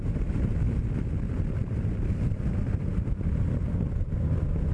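Yamaha MT-09 Tracer's three-cylinder engine running steadily at road speed, heard from the rider's seat. Wind rushes over the microphone.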